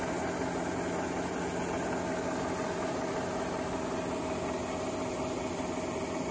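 Rice combine harvester running steadily while its unloading auger pours harvested rice into a bulk bag: a continuous, even machine hum with a few steady tones.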